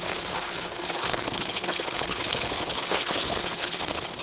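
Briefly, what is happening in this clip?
Hand sanding of a Tibetan Mastiff canine tooth with an abrasive.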